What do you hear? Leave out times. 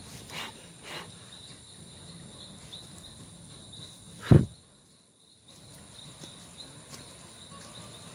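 Crickets chirping steadily over a constant background hiss.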